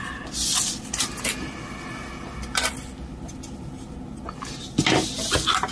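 Paper and plastic sticker sheets being handled: faint rustles and a few light clicks, then a louder rustle and slide about four and a half seconds in as the planner is moved on the table.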